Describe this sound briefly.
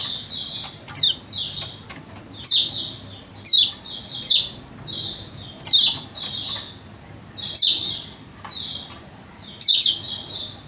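A caged kecial kuning (Lombok white-eye, 'pleci Lombok') calling in a fast, unbroken run of short, high, sharp chirps, mostly in quick groups of two to four. This is the energetic 'gacor' calling that keepers play to get other white-eyes to answer.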